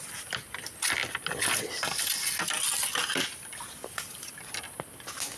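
Handling and rustling noise: a run of irregular sharp clicks and crackles, thickest between about a half and three and a half seconds in, then thinning out.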